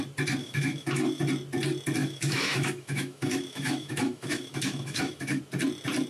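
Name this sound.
dubbing brush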